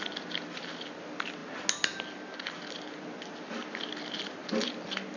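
Spoon stirring a thick paste of curd and wheat flour in a small bowl: irregular clicks of the spoon against the bowl and wet, sticky squelches of the paste.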